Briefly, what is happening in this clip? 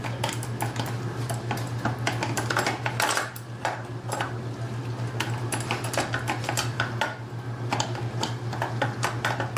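Steel crank being worked back and forth through the bottom bracket shell of a child's bicycle, with the loose chain: irregular metallic clinks, knocks and rattles over a steady low hum.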